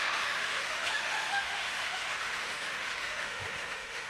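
Audience applauding after a punchline, slowly fading away.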